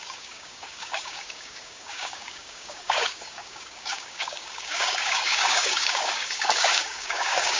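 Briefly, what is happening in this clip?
Shallow creek water splashing and trickling as a child moves through it.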